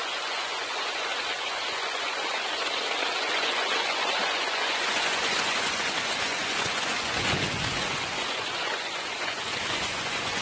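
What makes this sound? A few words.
rain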